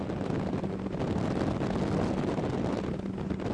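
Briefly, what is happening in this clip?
A 50 hp Johnson outboard motor holds a steady drone as the speedboat runs across open water. Wind buffets the microphone throughout.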